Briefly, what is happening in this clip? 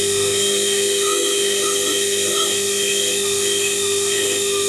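Candy front-loading washing machine spinning its drum: a steady motor whine over a low hum.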